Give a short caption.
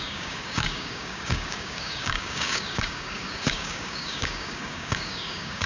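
Wooden pole rammed repeatedly into loose soil, tamping the earth around a freshly set post.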